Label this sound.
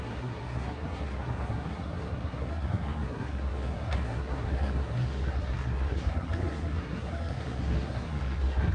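boat engine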